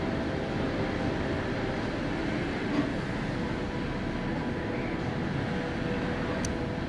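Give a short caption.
Strong typhoon wind blowing in steady gusts, surging louder now and then.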